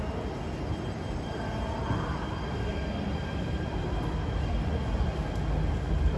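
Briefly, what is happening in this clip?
Metro station ambience: a steady low rumble and hum with indistinct chatter of passengers.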